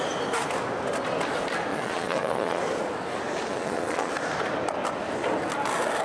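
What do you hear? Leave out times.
Skateboard rolling and carving over concrete wave ramps: a steady rolling rumble from the wheels on concrete, broken by a few sharp clacks.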